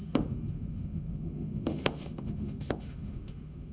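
Thunder rumbling low and steady, with a few sharp clicks over it.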